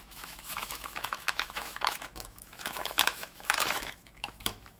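Packaging crinkling in irregular rustles and crackles as hands rummage inside a diamond-painting tool-kit pouch and draw items out.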